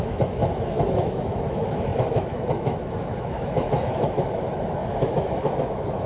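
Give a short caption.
Sotetsu 10000 series electric train accelerating away from a platform: the motors give a faint rising whine from the Mitsubishi IGBT VVVF inverter, under the rumble and the wheels clicking over rail joints.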